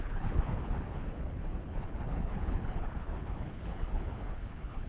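Sea waves breaking and washing up a sandy beach, their hiss swelling and easing with each wash, under a steady low rumble of wind buffeting the microphone.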